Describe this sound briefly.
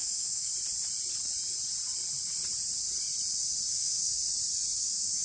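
A steady, high-pitched chorus of forest insects, unbroken throughout, with a few faint short clicks and rustles now and then.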